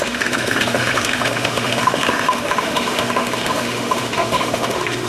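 Water running and splashing in a reef aquarium sump, with many small splashing clicks over a steady low electrical hum.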